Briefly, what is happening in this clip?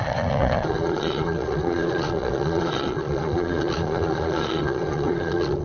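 Water spraying and splashing inside a running Bosch dishwasher, heard from a camera inside the tub, as the wash pump drives the spray arms and water hits the racks and the camera.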